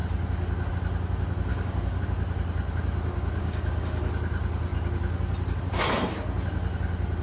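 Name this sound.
sawmill engine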